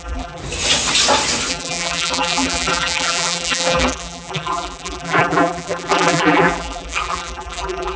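Kitchen tap running into a sink as hands are washed under it, followed by a few short knocks and clatters in the second half.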